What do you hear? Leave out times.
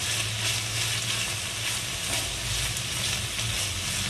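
Sliced onion and smoked bacon sizzling steadily in olive oil in an enamelled pan.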